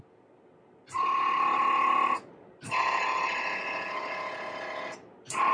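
Motorized marine searchlight's pan and tilt gear motors running in three bursts, a steady-pitched whine: about a second and a half, then a longer run of over two seconds that slowly fades, then a short run near the end. A faint low thump comes just after the start.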